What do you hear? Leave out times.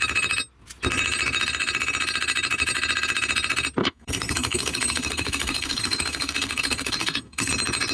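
Ball-peen hammer tapping rapidly on the metal pins of a knife's brass handle against a steel bar, peening the pins over, each strike ringing in a high metallic tone. The tapping stops briefly several times.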